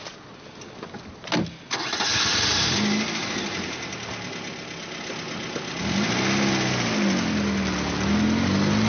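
A car door shuts with a single knock about one and a half seconds in, then the car's engine starts and runs. From about six seconds in the engine revs up and down as the car moves off.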